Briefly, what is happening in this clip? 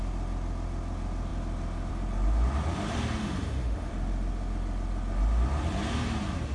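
Audi A4 B6's 2.5 TDI V6 diesel (engine code BFC) starting after a short beep.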